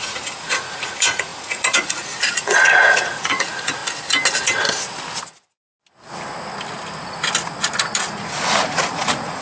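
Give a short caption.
Hand tools working on the steering rack mounting bolts under a car: a socket wrench clicking and metal clinking against metal in irregular sharp clicks and rattles.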